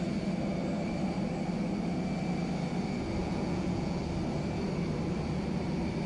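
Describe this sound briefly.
Jet aircraft turbine noise on an airport apron: a steady loud roar with a thin, steady high whine over it.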